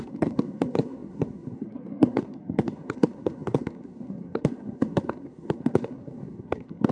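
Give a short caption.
Celtic Fireworks 'Spiders Web' 25 mm firework cake firing.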